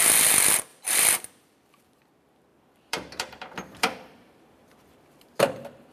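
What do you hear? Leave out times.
Cordless electric ratchet spinning out 10 mm bolts.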